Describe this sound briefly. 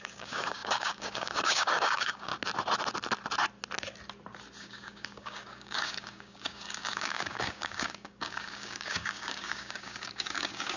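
Paper mailing envelope and packaging being handled and opened.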